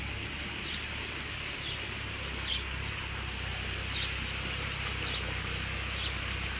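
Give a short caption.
Small birds chirping on and off.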